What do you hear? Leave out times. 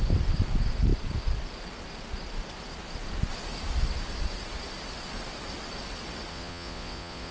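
Steady chorus of crickets and other insects trilling in the fields, a fast, even, high-pitched pulsing that never stops.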